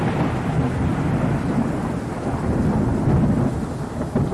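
Thunderstorm recording: low rolling thunder over steady rain, swelling again about three seconds in and starting to fade near the end.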